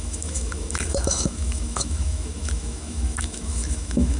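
Unglazed baked clay pot being bitten and chewed right at a microphone: a string of sharp, dry crunches and cracks, the loudest cluster a little over half a second in.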